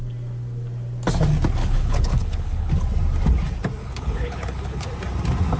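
A steady low hum, then about a second in, the noise of a car and street traffic heard from inside a car, with an engine running, wind buffeting and indistinct voices.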